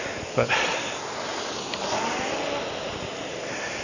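Concept2 RowErg air-resistance flywheel whirring in a steady whoosh during an easy stroke at a low rate of 18 strokes per minute.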